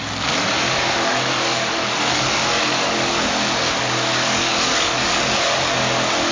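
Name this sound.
monster truck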